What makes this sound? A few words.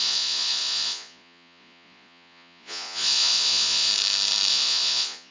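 welder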